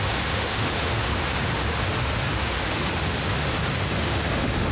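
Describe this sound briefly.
Blue Origin New Shepard rocket's single BE-3 hydrogen-fuelled engine firing through ignition and liftoff: a loud, steady rush of noise with no let-up.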